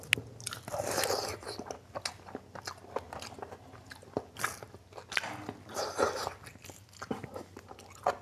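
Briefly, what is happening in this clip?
Close-miked eating sounds: a man chewing and smacking on mouthfuls of mutton curry and rice eaten by hand, with wet sounds of fingers mixing rice into the gravy, as many short irregular clicks.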